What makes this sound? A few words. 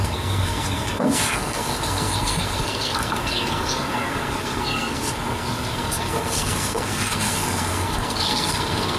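bird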